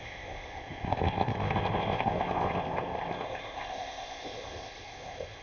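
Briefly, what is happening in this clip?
Scuba breathing heard underwater.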